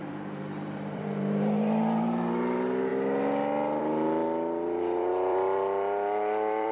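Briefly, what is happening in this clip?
Lamborghini Diablo VT's V12 with a modified exhaust, loud and accelerating hard.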